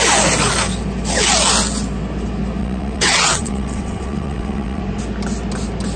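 Masking tape pulled off its roll in strips: three rasping pulls in the first four seconds, the first two sliding down in pitch and the third shorter.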